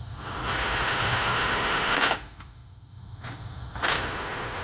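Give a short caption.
Cordless power driver with a socket spinning the new oiled cylinder-head bolts down into a Toyota 1ZZ-FE engine, run up before they are torqued to spec.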